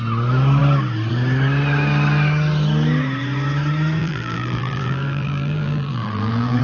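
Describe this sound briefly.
A car engine held at high revs while its spinning tyres squeal and skid as the car slides.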